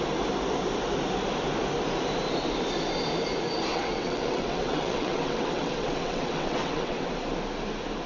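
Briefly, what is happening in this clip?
New York City subway train pulling out of an underground station.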